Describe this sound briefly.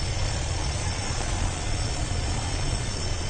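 Steady low drone of passenger-train machinery in the coach's electrical power-supply compartment, running without a break, with a few faint clicks.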